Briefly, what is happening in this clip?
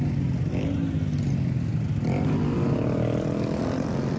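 Small mini-moto and scooter engines running together in a group ride, revving so that the pitch rises and falls several times.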